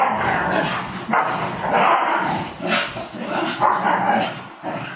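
Dogs vocalizing while playing, in several long bursts that stop shortly before the end.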